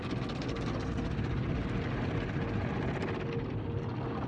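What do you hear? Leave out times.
Steady low rumble and hiss of a vehicle heard from inside the car's cabin.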